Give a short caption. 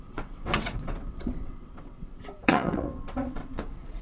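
Mugs, dishes and spoons clinking and knocking as tea is being made: a string of separate clinks and thuds, some with a short ring.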